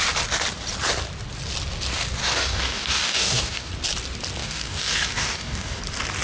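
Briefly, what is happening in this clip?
Dry leaf litter and twigs crackling and rustling with irregular snaps, as someone moves through the undergrowth on a forest floor.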